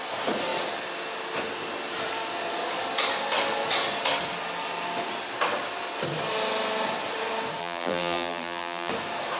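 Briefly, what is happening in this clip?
Hydraulic injection moulding machine running: a steady hum and whine from the pump under an even hiss.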